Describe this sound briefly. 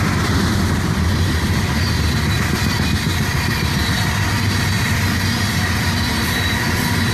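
Loaded covered hopper cars of a grain train rolling past: a steady rumble of steel wheels on the rails, with a fast, continuous clicking as the wheels run over the track.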